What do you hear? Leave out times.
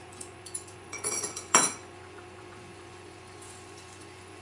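Kitchen utensils clattering: scattered clicks and knocks of a knife, cutlery and dishes.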